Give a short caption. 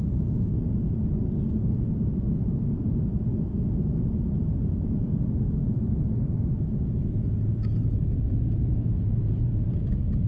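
Steady in-flight cabin noise of an airliner.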